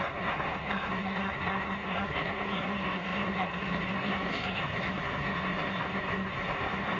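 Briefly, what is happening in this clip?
Class 8 autograss single-seater's engine running hard, heard from on board the car, its note dropping and picking up again a few times as the car is driven on the dirt track.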